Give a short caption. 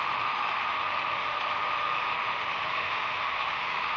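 HO scale model freight cars rolling past on the track: a steady rattling clatter of small wheels over rail joints, with a steady whine running underneath.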